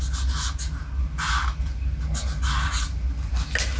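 Felt-tip marker pen writing on a notebook's paper page in a few short, soft strokes, over a faint low steady hum.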